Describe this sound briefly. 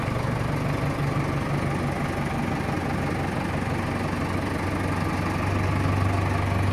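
Landini Globalfarm 100 tractor's diesel engine idling steadily just after being started.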